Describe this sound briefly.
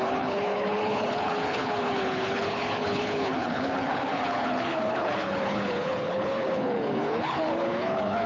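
A drift car's engine revving up and down over and over as the car slides around the track, with tyre squeal.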